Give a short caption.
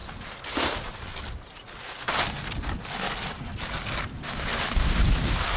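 Crumpled aluminium foil crackling and tearing as gloved hands pull it open, a dense run of crinkles with louder rips.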